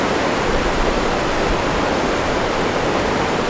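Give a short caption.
Steady rushing noise of running water.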